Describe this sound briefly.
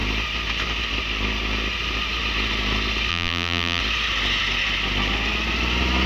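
Motorcycle engine riding in traffic.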